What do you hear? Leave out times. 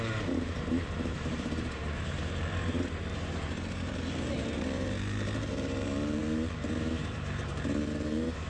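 Dirt bike engine riding a trail, its pitch climbing and dropping back over and over as the throttle is worked and gears change.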